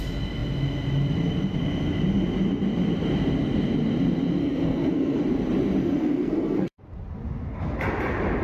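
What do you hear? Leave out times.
Madrid Metro train pulling out of the platform, its motor hum rising in pitch as it speeds up, with steady high whining tones above.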